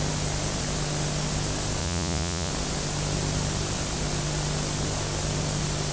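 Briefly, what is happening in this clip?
Steady hiss with a low, even hum underneath: the background noise of the recording and its sound system during silence.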